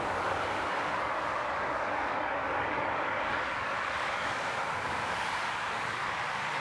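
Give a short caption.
Four-engined Airbus A380 airliner's jet engines running at low power as it rolls along the runway after landing: a steady rushing roar that stays level throughout.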